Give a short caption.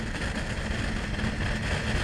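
Three outboard motors driving a boat at speed, mixed with the rush of wind and wake water.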